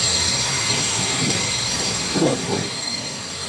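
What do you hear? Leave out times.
CNC milling machine running: a steady spindle whine with several fixed high tones as a small end mill cuts a metal block held in a vise.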